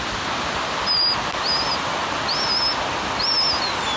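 A wild bird singing: four or five short, high whistled notes, some rising and then falling, over a steady background hiss. A single sharp click about one and a half seconds in.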